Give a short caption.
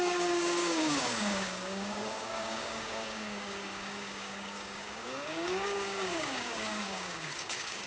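Princess RC model boat's electric motor, run on a 6S LiPo pack, whining at speed, its pitch climbing and falling several times as the throttle and passes change.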